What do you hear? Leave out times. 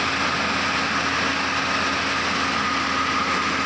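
Tata Hitachi excavator's diesel engine running steadily, with a steady high whine over a low hum.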